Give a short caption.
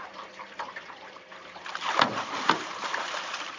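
A snagged paddlefish (spoonbill) thrashing at the surface alongside the boat, splashing water.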